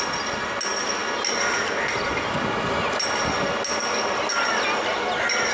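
Sharp metallic clinks, each ringing briefly, mostly in runs of three about two-thirds of a second apart: metal striking metal.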